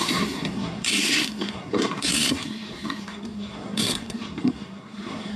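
Screwdriver work on a car stereo's metal chassis: scattered clicks and two short scraping bursts about a second and a half and nearly two and a half seconds in, then another click a little after the middle.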